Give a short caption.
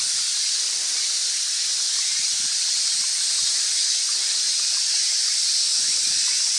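Steady high-pitched drone of summer insects.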